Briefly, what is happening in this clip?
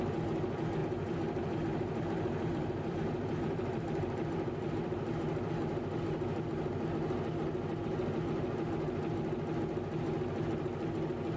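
TEM18DM shunting diesel locomotive idling at a standstill: a steady, even diesel drone with a strong constant hum.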